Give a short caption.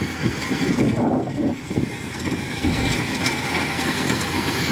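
Kubota DC-105X rice combine harvester running steadily while it cuts and threshes rice, its diesel engine under working load.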